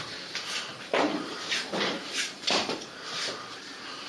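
A handful of short knocks and clatters, about six in four seconds, from things being handled; the loudest come a little after one second and just before three seconds.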